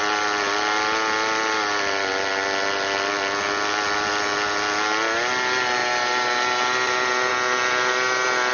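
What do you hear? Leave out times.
Homelite 775G gear-drive two-stroke chainsaw, freshly rebuilt, running under load as its chain cuts through a large log.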